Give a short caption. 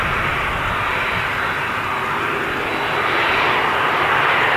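Boeing 737-300's CFM56-3 jet engines running at low power as the airliner taxis, a steady whooshing whine that swells and eases gently.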